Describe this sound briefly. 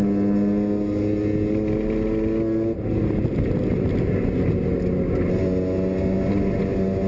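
Mazda RX-7 FC's 13B twin-rotor rotary engine at race pace, heard from inside the stripped cabin: its pitch climbs steadily as it pulls through each gear and drops back at the shifts, a few times over.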